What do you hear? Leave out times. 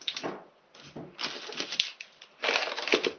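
Packaging rustling and crinkling in about four bursts as nail art kit items are unwrapped and handled.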